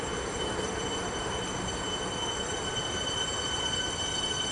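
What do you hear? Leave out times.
An electric suburban train pulling out and running past, its wheels rumbling under a set of steady high whining tones.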